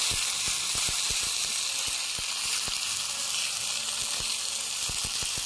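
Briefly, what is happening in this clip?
Food frying in hot oil in a pan: a steady sizzle, with scattered clicks and scrapes as it is stirred.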